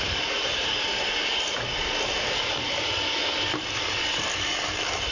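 Electric hand mixer running steadily, its beaters working cookie batter in a stainless steel bowl. A couple of brief clicks come through, about one and a half and three and a half seconds in.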